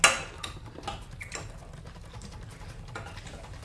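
Eating utensils clinking and knocking against dishes: one sharp ringing clink about a quarter second in, then a few lighter taps.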